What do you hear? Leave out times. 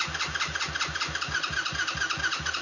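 A small engine being cranked over by its electric starter in a steady, even chug that never catches or speeds up: it is failing to start.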